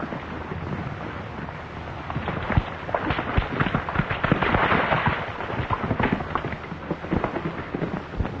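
Horses galloping, hooves making a rapid, irregular clatter of knocks on dirt that swells around the middle.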